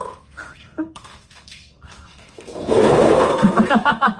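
Many light paper cups clattering and tumbling over as a cat bounds through them: a few scattered taps, then about three seconds in a loud, dense rustling clatter with quick hollow knocks.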